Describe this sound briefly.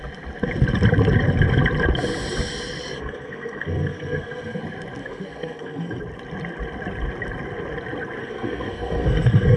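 Scuba diver breathing through a regulator underwater.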